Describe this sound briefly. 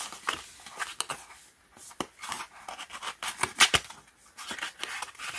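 A paperboard product box being opened by hand: flaps and a cardboard insert rubbing, scraping and clicking as they are pried and slid out, irregular and scratchy.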